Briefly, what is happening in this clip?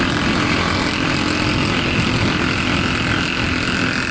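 Motorcycle engine running at road speed, heard from the rider's own bike with heavy wind rush over the microphone.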